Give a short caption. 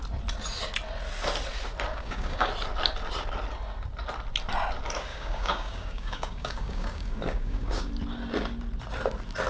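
Close-miked chewing of spicy instant noodles, with irregular small mouth clicks and crunches over a steady low hum.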